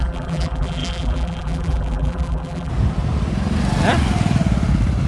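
Road traffic of motorcycles and cars passing on a city street, a steady low engine rumble that grows a little louder in the middle.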